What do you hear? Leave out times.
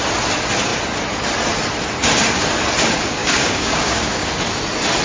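A steady rushing noise throughout.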